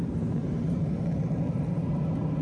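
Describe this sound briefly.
Steady cabin rumble of a Boeing 777-300ER at cruise: the low roar of its GE90 engines and airflow past the fuselage, with a faint steady hum.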